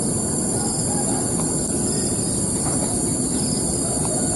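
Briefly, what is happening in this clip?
Steady high-pitched chorus of insects chirring, one band pulsing, over a low rumble.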